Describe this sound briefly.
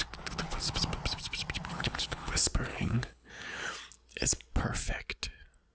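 Inaudible whispering and wet mouth clicks and smacks right against a foam-covered microphone, with fingers rubbing the foam.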